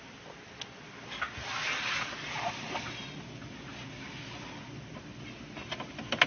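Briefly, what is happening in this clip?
Steady low hum of a running refrigerator.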